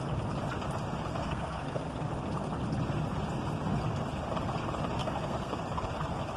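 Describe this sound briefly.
Thunderstorm: rain falling steadily throughout.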